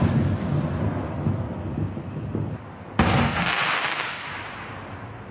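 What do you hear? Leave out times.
Black Cat 5-inch canister firework shells.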